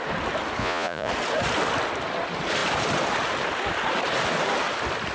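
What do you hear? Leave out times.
Strong wind buffeting the microphone over choppy waves breaking on a lake beach, with splashing as people run through the shallows.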